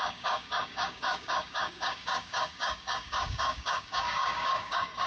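HO scale model train running on the layout, giving a faint, steady rapid ticking of about five ticks a second with a slight ring to each tick.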